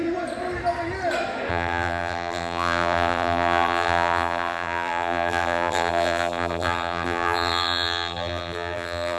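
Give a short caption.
A basketball bouncing on the gym's hardwood floor during play.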